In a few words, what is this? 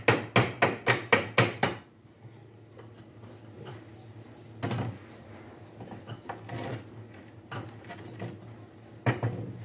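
hammer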